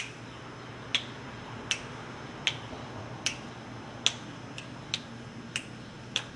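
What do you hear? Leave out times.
Fingers snapping.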